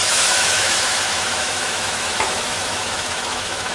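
Cold water poured onto hot, freshly toasted millet groats in a pan, hissing and steaming as it boils on contact. The hiss starts suddenly and eases a little over the next few seconds.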